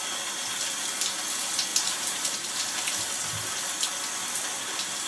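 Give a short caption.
Handheld shower head spraying steadily onto soaked clothing and a tiled wall: an even rush of running water with scattered sharper splashes.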